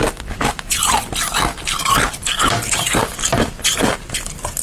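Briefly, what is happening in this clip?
Thin hollow shells of ice bitten and chewed close to a clip-on microphone: rapid, sharp crunching and crackling as the brittle ice breaks between the teeth.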